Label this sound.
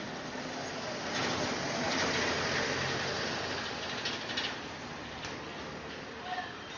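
truck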